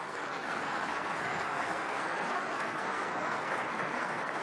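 Audience applauding: many hands clapping together in a dense, steady patter that swells in at the start and begins to fade near the end.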